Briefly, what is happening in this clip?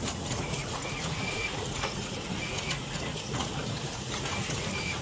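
Automated motor assembly machines running: a steady hiss with frequent sharp clicks and clacks from the moving parts.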